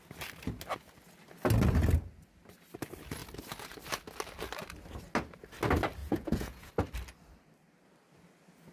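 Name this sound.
electric drill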